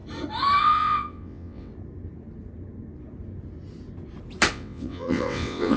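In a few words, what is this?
tortilla slap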